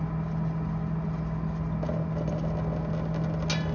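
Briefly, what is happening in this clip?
Fuel and water trickling from an opened water-separator drain into a drain pan, the separator being drained before the fuel filter is changed. A steady low hum runs underneath.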